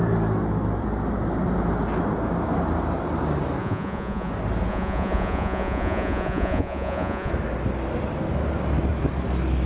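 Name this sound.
truck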